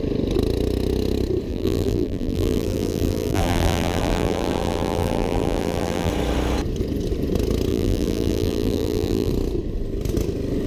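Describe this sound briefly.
Single-cylinder go-kart engine running under way, its pitch rising and falling as the throttle is worked.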